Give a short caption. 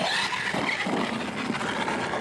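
Arrma Notorious 6S electric RC stunt truck driving fast on grass, its brushless motor whining up and down in pitch with the throttle.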